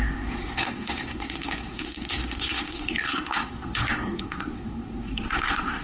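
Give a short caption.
An egg being cracked against the rim of a china bowl.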